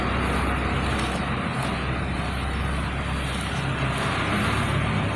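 A machine running steadily, with a low hum under an even rushing noise.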